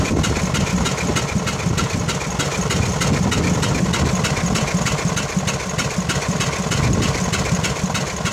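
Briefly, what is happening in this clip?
The 16 hp gasoline engine of a 1907 Waterous horse-drawn fire engine running steadily.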